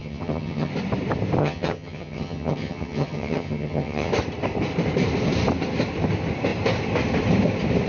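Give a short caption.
Passenger train running over a river bridge, a steady rumble with the wheels clacking over the rail joints, heard from inside the coach.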